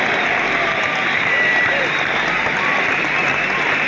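Large arena crowd cheering and applauding, with scattered shouts and a faint whistle.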